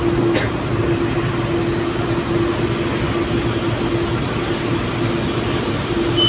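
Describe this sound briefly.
Steady hum of an Auckland AM class electric train standing at a platform, heard inside the carriage.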